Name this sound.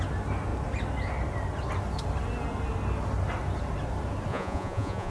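birds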